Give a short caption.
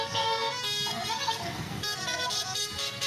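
A bus's basuri telolet horn playing a tune: a steady run of short notes stepping up and down in pitch, over the rumble of engines in stopped traffic.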